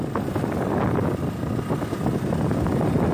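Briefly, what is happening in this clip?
Small motorcycle riding along a dirt road: the engine runs steadily under heavy, gusting wind noise on the microphone.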